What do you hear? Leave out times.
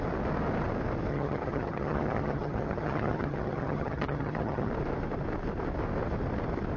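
Steady wind rushing over the microphone while moving along a road, mixed with road and traffic noise.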